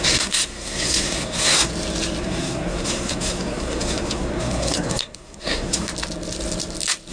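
Rustling, tearing and small clicks of packaging being handled and opened by hand, over a steady low hum. The sound drops out briefly twice in the second half.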